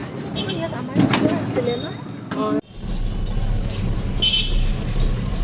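Street traffic heard from inside a moving rickshaw: voices for the first half, then, after a sudden break, a steady low rumble of the ride with a short high-pitched toot about two-thirds of the way through.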